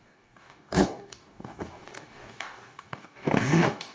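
Cardboard shipping box being opened and handled by hand: scattered rustles, scrapes and small clicks of cardboard and packing, with a louder burst about a second in and another near the end.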